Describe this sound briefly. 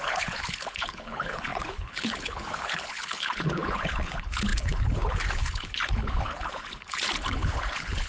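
Kayak paddle strokes on calm lake water.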